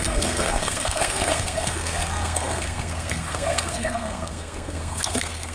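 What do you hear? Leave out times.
Lake water splashing and sloshing around a swimming Newfoundland dog and a person wading beside it, with people's voices in the background.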